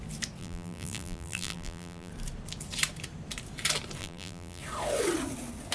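Protective covering being picked at and peeled off a block of acrylic (Perspex): irregular crackling, tearing and crinkling as the stubborn sheet comes away, with a longer ripping rush near the end.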